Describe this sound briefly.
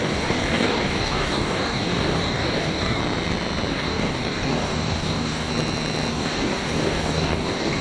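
Onboard sound of an electric RC airplane's motor and propeller whining steadily, with wind rushing over the camera's microphone.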